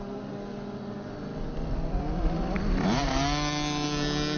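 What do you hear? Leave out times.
Small two-stroke kids' motocross bikes racing on a dirt track, their high-revving engines rising in pitch as they accelerate and dropping back as they shift or brake, several bikes heard together at times.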